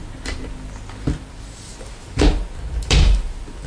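Hard plastic knocks and clicks as the parts of a Rowenta X-Force 11.60 cordless stick vacuum are fitted together: a faint click about a second in, then two sharp knocks under a second apart, the second the loudest.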